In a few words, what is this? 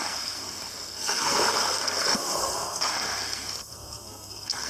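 waves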